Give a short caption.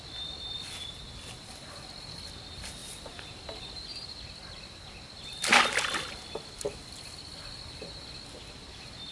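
Water sloshing and splashing.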